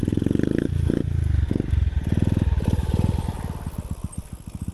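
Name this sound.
motorcycle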